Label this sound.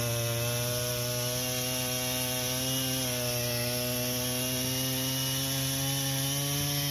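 chainsaw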